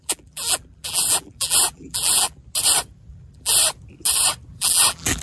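Predator call sounding a raspy animal distress cry in rhythmic bursts, about two a second, with a short pause a little past the middle.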